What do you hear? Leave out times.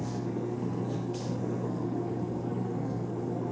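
A machine running with a steady low hum, even in level throughout.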